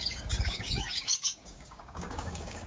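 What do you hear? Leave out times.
A flock of rainbow lorikeets chattering and screeching in dense, high-pitched spells, with wing flaps and a few short low thumps as birds fly in and land.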